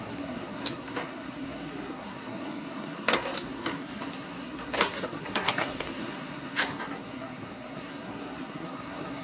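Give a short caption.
JCB 3DX backhoe loader's diesel engine running steadily under load as the backhoe arm digs, with a held whine over the engine note.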